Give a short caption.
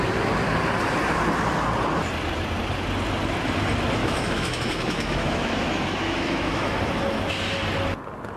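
City-centre street traffic: cars and a double-decker bus with their engines running, a steady low hum under the road noise.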